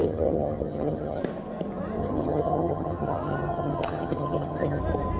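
Indistinct chatter of several people talking and calling at once around a softball field, over a low wind rumble on the microphone. A single sharp crack comes about three and a half seconds in.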